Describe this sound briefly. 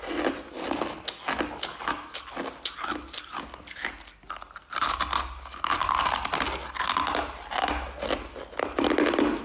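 Crushed white ice being bitten and chewed close to the microphone.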